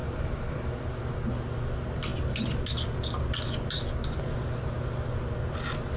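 Light clicks and ticks from a pin and pigeon eggshell being handled over a toilet bowl: a quick run of them from about two to four and a half seconds in, over a steady low hum.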